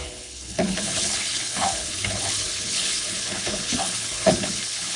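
Sliced mushrooms and bean sprouts sizzling in margarine in a frying pan, stirred with a wooden spatula. The sizzle grows louder about a second in as the stirring starts, with a few knocks of the spatula against the pan.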